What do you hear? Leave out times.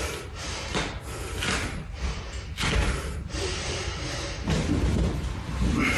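Short, sharp breaths of a person lifting a loaded barbell for squats.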